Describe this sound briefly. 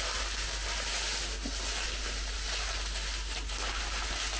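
A plastic bag of wrapped sweets and a foil candy wrapper crinkling and rustling as they are handled, with many small irregular crackles throughout.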